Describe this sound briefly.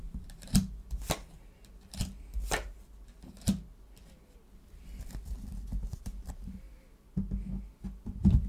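A deck of tarot cards being shuffled overhand by hand.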